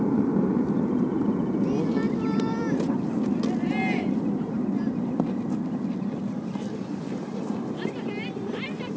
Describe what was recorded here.
Little boys are doing batting practice. We can hear the pig of a metallic bat striking balls that the coach pitches gently. Trains and car traffic can be heard in the background.